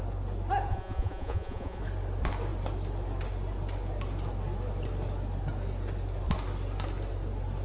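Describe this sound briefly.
Sports hall ambience with crowd murmur and a few scattered sharp knocks between points.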